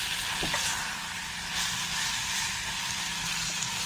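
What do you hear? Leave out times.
Ground beef sizzling steadily as it browns in a stainless steel pot on a portable gas stove, stirred with a spoon.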